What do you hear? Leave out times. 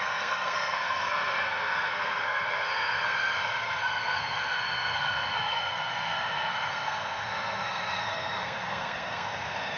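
Pilatus PC-24's twin Williams FJ44-4A turbofan engines running as the jet taxis, a steady jet whine over a rushing roar.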